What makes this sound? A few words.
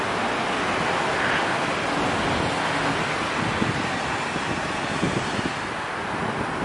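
ambient noise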